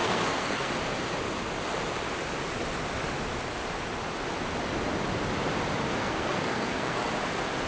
復興村, Nangan Township - On the coast
On the coast, Sound of the waves
Zoom H6 +Rode NT4